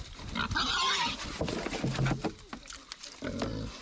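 Pigs grunting and chewing as they feed from a tub, with a short, harsher, higher-pitched noise about a second in.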